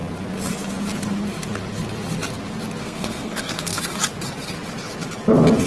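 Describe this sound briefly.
Origami paper being folded and creased by hand: soft rustles and crinkles with scattered sharp paper clicks.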